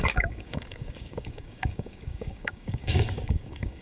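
Water sloshing and splashing against a camera at the sea surface as it bobs in and out of the water, with a loud burst of splashing at the start and another about three seconds in, and small drips and clicks between.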